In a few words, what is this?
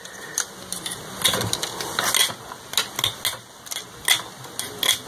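cutting tool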